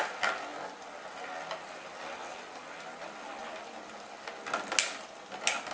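Two mini battle spinning tops spinning on a plastic battle stadium, giving a steady light whirring rattle. Sharp clacks of impact come twice early on and twice more about four and a half to five and a half seconds in.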